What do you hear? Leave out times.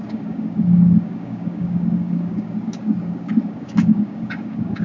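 A low, steady hum that swells and fades unevenly, with scattered light clicks and taps of hands and small tools working on an opened laptop's chassis.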